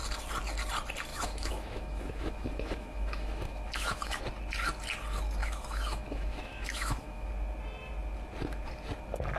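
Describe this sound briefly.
Close-up biting and chewing of a block of slushy ice frozen in a water bottle: irregular sharp crunches and crackles as the ice breaks between the teeth.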